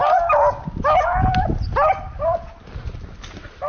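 Rabbit hounds baying and yelping in about six short calls, the loudest in the first two seconds, fainter and more spaced out after.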